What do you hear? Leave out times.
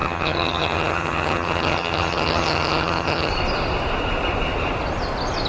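Outdoor nature ambience: a steady rushing noise, with small birds chirping in short repeated phrases on and off.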